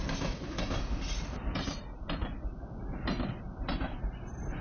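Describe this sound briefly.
Loaded freight train rolling past fast, its wheels banging over bad rail joints at the crossing in a rapid, uneven run of hard clanks over a steady rumble. The pounding is the sign of worn joints that let the rails move up and down under the wheels.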